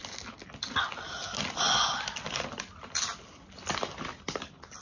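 Plastic Doritos chip bag crinkling and rustling as a hand reaches in and pulls out chips, in irregular short crackles.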